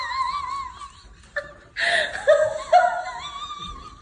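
High-pitched laughter with a wavering pitch, in two bouts with a pause of about a second between them.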